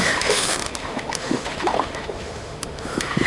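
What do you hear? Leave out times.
Water sloshing and splashing, with scattered small splashes, as a hooked smallmouth bass thrashes and is reeled in through shallow creek water.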